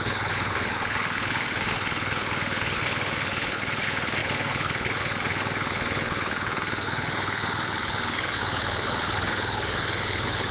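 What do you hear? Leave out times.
BCS reaper binder's engine running steadily while the machine cuts wheat, its tone drifting slowly up and down.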